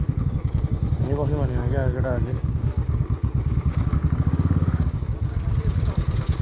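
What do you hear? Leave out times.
Royal Enfield Classic 350's single-cylinder engine running steadily, a close, even low thump of firing pulses.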